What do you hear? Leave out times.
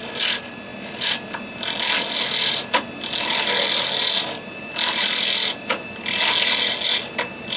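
Carbide turning tool cutting a palo santo pen blank spinning on a wood lathe.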